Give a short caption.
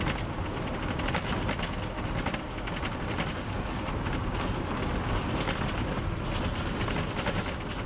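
Leyland Olympian 11M double-decker bus with a Cummins LT10 diesel engine running at cruising speed, heard on board: a steady engine rumble with road and wind noise and frequent body rattles.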